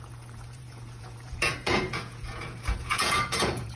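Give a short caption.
Steel lid clanking against a pan as it is lifted off and set aside.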